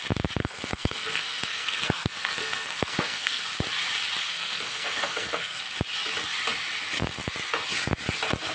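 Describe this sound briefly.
Raw chicken pieces sizzling in hot oil with garlic, ginger and onion in a stainless steel wok, a steady hiss, while the pieces are stirred and turned.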